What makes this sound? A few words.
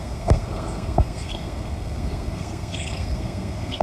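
forest ambience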